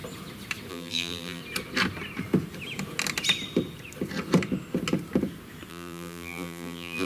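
Irregular small clicks and scrapes of a 1/8-inch Allen key working a screw out of a car's backup-camera bracket, the key not the intended T-20 Torx bit. Short bird chirps sound in the background.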